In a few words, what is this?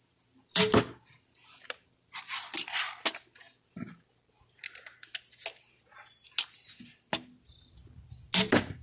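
crossbow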